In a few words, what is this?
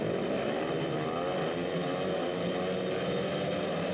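speedway motorcycle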